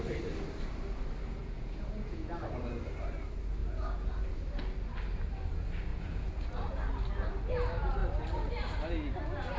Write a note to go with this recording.
walking in the Street, Very hot weather, Many tourists, Traffic Sound, Sony PCM D50+ Soundman OKM II